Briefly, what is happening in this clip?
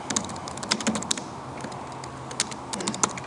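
Typing on a computer keyboard: irregular key clicks in short flurries with pauses between.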